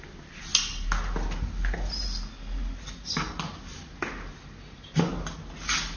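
Stiletto heels of strappy high-heeled sandals clicking on a tiled floor: a string of sharp, irregularly spaced steps.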